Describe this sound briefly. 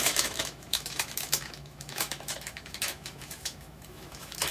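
Trading cards being handled and flicked through by hand: soft slides, rustles and small clicks of card stock.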